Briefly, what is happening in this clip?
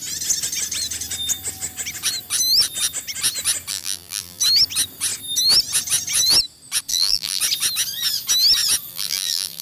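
A clamorous chorus of many small songbirds chirping and calling at once: rapid, repeated high chips and short notes over a steady high hiss.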